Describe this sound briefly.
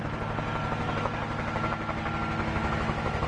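Helicopter flying nearby: rotor blades beating rapidly in a steady loud drone, with a thin steady whine above it.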